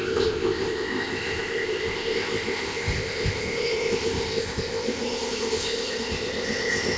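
Electric commuter train pulling out along the platform, its motors giving a steady whine that climbs slowly in pitch as it gathers speed, over the low rumble of the wheels on the rails.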